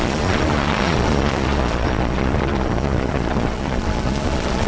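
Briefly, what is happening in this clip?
Multirotor drone's propellers and motors running steadily, heard through the drone's own camera microphone, with wind noise on the mic.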